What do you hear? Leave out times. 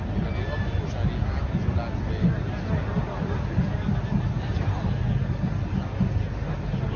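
Outdoor crowd of spectators chatting in the background, over a steady low rumble with wind on the microphone.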